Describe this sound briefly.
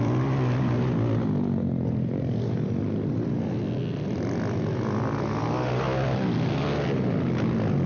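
Several small dirt-bike engines revving and accelerating, their pitch climbing and dropping again and again as the bikes race. Voices are mixed in.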